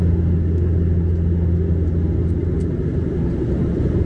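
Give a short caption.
Cabin noise of a Bombardier DHC-8-Q400 turboprop in flight: a steady low propeller drone over engine and airflow rumble.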